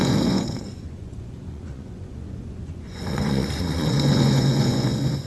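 A person snoring: two long snores, the first at the start and a longer one from a little past halfway to near the end, the second with a steady low drone.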